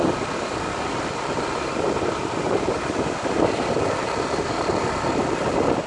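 Wind rushing over the microphone of a moving bicycle rider on a road: a steady, gusting noise with no engine tone in it.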